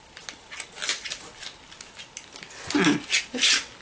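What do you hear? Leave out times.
A small cardboard cosmetics box being handled and opened by hand: scattered light clicks and crinkles.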